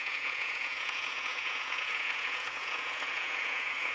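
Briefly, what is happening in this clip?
Saucy stir-fried chicken and vegetables sizzling on a hot cast iron sizzler plate.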